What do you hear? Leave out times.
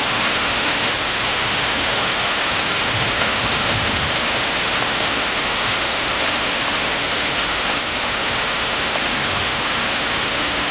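Steady rain falling during a thunderstorm.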